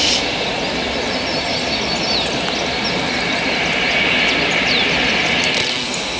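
Passenger train approaching in the distance: a steady rumble and hiss of the train running, with birds chirping now and then.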